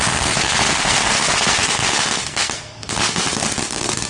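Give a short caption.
Dominator brand fountain firework spraying.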